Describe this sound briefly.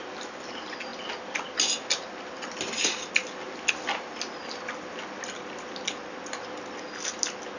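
Metal forks clinking and scraping against stainless steel plates of noodles, in scattered sharp clicks.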